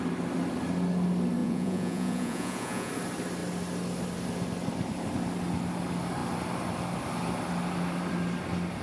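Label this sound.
diesel train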